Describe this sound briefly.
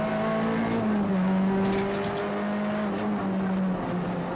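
Peugeot 206 RC's 2.0-litre four-cylinder engine driven hard, heard from inside the cabin. The revs climb and drop again and again with gear changes and lifts for the corners.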